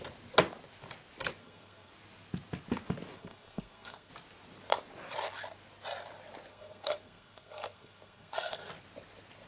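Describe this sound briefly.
Paper shopping bag rustling and crinkling in short, irregular scrapes as a kitten inside it bats at the paper handles.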